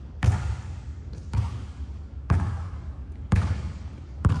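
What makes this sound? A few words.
basketball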